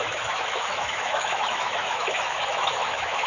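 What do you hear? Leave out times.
Water running steadily down an evaporative cooling pad and splattering into the gutter beneath it, as the pad's water flow is tested.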